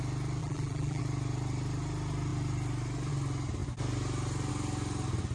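An old utility ATV's engine running steadily as it drives in, with a brief break about three and a half seconds in. Near the end it drops to an uneven, pulsing idle.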